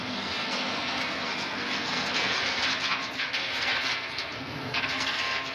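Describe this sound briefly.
EKO 198 almond roasting machine running: a continuous dense rattle of almonds moving over the wire-mesh conveyor belt, over a steady machine hum.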